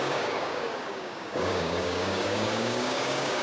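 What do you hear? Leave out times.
Dakar rally truck's diesel engine revving hard as the truck accelerates, its pitch climbing and dropping back several times as it works through the gears.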